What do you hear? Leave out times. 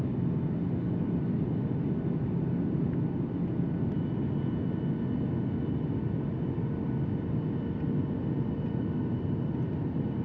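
Jet airliner cabin noise on final approach: a steady rush of engine and airflow heard from inside the passenger cabin, with a few faint steady engine tones.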